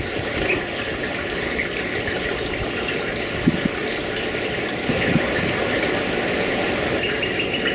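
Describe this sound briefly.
Carolina wren nestlings begging with short, high-pitched chirps while a parent feeds them at the nest hole.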